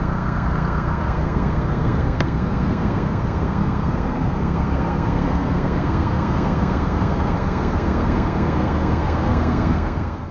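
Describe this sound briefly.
Single-cylinder Benelli Leoncino 250 motorcycle running steadily at highway speed, engine and road noise together, gaining a little speed.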